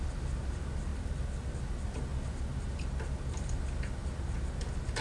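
Scattered light clicks and ticks of small hardware handled by hand: the Delrin nut being threaded onto the Acme lead screw of the X-Carve's Z-axis. A sharper click comes about five seconds in, over a steady low hum.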